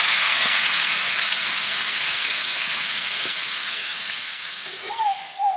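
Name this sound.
sizzle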